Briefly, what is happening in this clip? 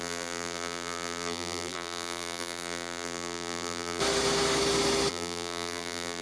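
Delta wood lathe running at a steady speed with a constant motor hum.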